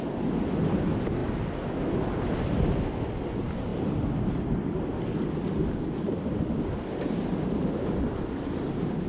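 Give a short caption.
Whitewater rapids rushing and splashing close around a kayak running them, a loud, steady wash of water.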